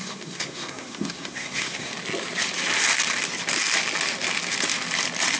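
Aluminium foil wrapper crinkling as it is handled and peeled back from food, a series of irregular crackles that grow louder about halfway in.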